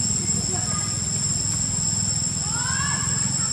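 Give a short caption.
Steady, high-pitched insect chorus of cicadas or crickets.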